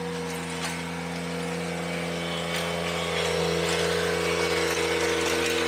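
Ventrac 4520Z compact tractor's engine running steadily as it pulls a power rake through a gravel driveway, growing louder as it comes closer.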